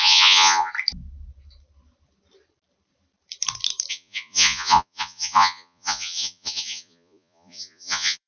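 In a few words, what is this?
pouring liquid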